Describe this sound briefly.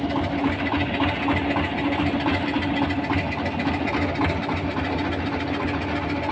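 Boat engine starting up.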